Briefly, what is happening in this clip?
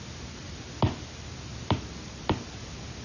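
Taps on a tablet's glass touchscreen while working a drawing app: about seven short, sharp clicks at uneven intervals.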